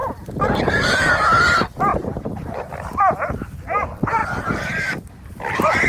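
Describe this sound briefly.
Wild hog squealing, a series of long, loud, shrill squeals with short breaks, as it is caught and held by catch dogs.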